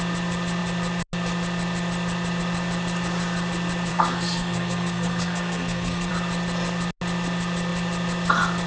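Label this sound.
electrical hum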